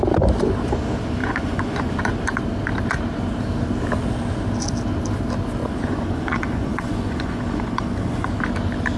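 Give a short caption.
Light clicks and knocks of hard plastic as a battery-powered toy car is handled and its battery cover fitted.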